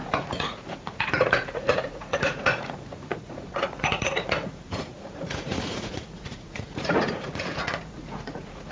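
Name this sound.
dishes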